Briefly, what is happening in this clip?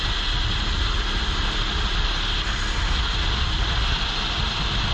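Go-kart engine running with heavy wind rumble on a helmet chin-mounted action camera's microphone, a loud steady din throughout.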